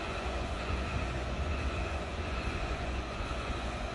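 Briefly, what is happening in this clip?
Washington Metro train passing close by at speed: wheel and track rumble under a steady high whine made of several held tones.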